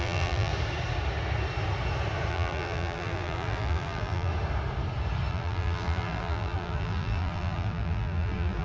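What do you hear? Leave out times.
An Airbus A319's twin CFM56 turbofan engines spool up to takeoff thrust for the takeoff roll.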